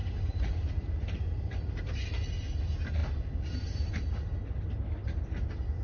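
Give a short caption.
Passenger train of new Chinese-built coaches rolling past.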